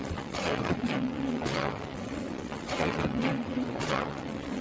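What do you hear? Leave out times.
ZK-5540C automatic rigid box-making machine running through its production cycle over a steady machine din.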